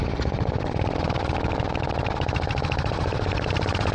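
Royal Enfield motorcycle exhaust popping in a rapid, even 'pat-pat-pat' beat while riding, loud enough to drown out speech.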